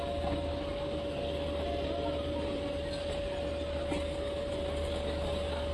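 Standing passenger train idling: a steady low drone with a constant high-pitched hum over it.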